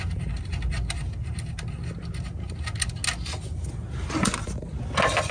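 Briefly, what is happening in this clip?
Rapid, fine clicking of a ratchet wrench backing out the 10 mm nut on the alternator's power-cable terminal.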